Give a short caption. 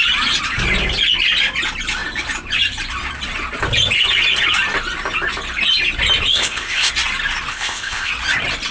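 Flock of budgerigars chattering and warbling without pause, the chorus swelling and easing by turns, with a few sharp squawks.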